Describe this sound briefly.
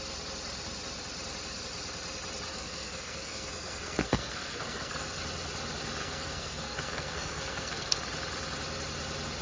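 BMW R1200RT's boxer-twin engine running steadily.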